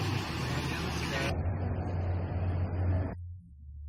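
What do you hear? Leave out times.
Outdoor ambience of a large crowd walking and talking beside road traffic, over a steady low rumble.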